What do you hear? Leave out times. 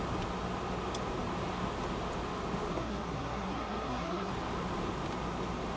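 Car driving at a steady highway speed, heard from inside the cabin: a steady low road and engine noise.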